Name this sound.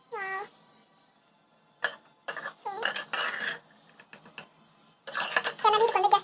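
ladle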